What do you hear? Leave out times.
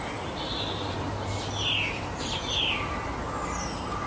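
Birds chirping and calling over a steady outdoor background hiss: many short, high calls scattered throughout.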